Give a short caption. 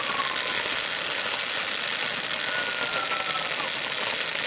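Ground fountain firework spraying sparks with a steady, dense hissing crackle.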